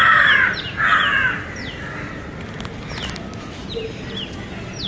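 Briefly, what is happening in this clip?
Birds calling outdoors: short high chirps repeat throughout.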